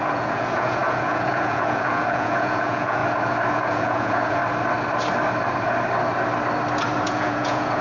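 Kingston HJ-1700 gear-head engine lathe running steadily at low speed, about 75 RPM: an even mechanical hum with a constant tone through it. A few sharp clicks come near the end.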